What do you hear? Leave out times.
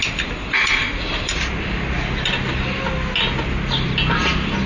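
A steel wrench clinking against the track roller mounting bolts of a Komatsu D85SS bulldozer undercarriage as they are fitted and tightened.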